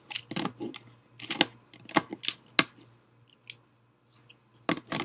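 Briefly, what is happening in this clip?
Plastic 3x3 speedcube clicking and clacking as its layers are turned fast with one hand, in quick runs of turns broken by short pauses.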